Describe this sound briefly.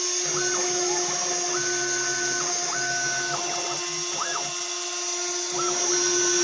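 Homemade CNC router engraving lettering into a plexiglass sheet. The spindle runs with a steady whine.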